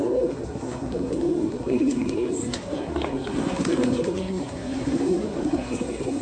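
Domestic pigeons cooing, several low calls overlapping one another.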